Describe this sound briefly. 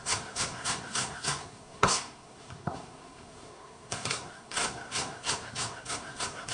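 Chef's knife slicing onion into thin strips on a wooden cutting board.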